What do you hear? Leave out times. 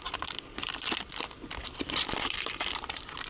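A trading-card pack's wrapper crinkling and being torn open.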